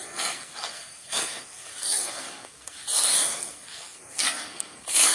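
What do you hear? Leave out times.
Hands scooping and turning a heap of granular urea fertilizer spread on a woven sack, hand-mixing it.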